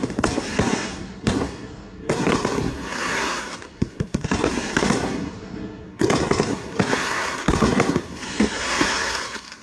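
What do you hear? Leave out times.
Aerial fireworks display: repeated sharp bangs of shells bursting, with dense runs of rapid popping in several stretches.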